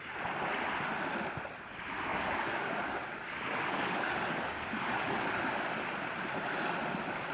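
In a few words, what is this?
water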